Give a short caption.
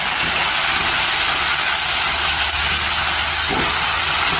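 Tuscan sausage and sliced vegetables sizzling as they fry in a pot, stirred with a silicone spatula that knocks faintly against the pot now and then.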